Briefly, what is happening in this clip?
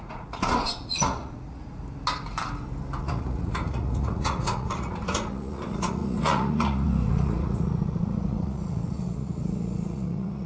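Corrugated sheet-metal gate clanking and rattling as it is handled.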